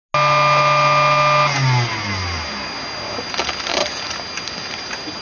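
A small electric motor hums steadily, then slows and winds down, falling in pitch over about a second. Faint clicks and rustling of wires being handled follow.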